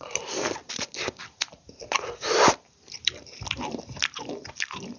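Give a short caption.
Close-miked eating of instant noodles in soup: wet slurping and chewing with many irregular smacks and clicks.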